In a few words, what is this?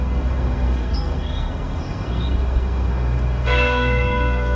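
church bell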